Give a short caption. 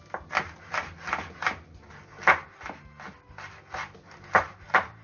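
Kitchen knife dicing red and green bell peppers on a wooden cutting board.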